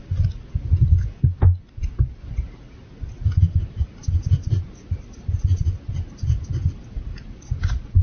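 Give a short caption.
Pencil sketching on paper in short, irregular strokes, with a few sharp clicks in between.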